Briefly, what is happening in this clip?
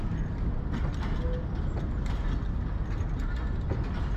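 Pakistan Railways passenger coaches rolling slowly past at close range: a steady rumble of steel wheels on the rails, with frequent clanks and rattles from the bogies and couplings.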